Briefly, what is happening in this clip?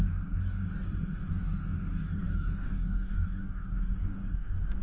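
Ford F-350 pickup driving, heard from inside the cab: a steady low engine and road rumble.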